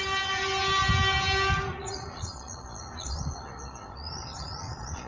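Electric locomotive horn, a WAG-7, sounding one steady faint blast of about two seconds. Birds chirp after it.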